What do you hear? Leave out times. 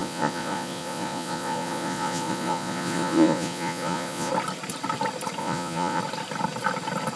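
Thin stream of tap water trickling from a kitchen faucet into a stainless-steel sink while a cat drinks from it, with small irregular ticks over the steady running water.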